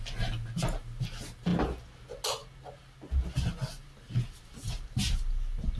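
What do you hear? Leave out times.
Scattered knocks, clicks and rustles of a person getting up and moving about a small room to switch on another light, with dull low bumps between.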